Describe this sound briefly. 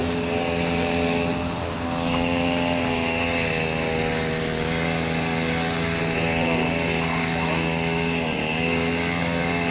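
A steady engine drone.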